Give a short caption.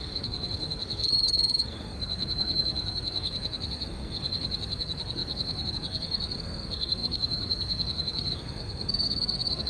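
Crickets chirping in a continuous high, rapidly pulsing trill, with a few short, louder stretches.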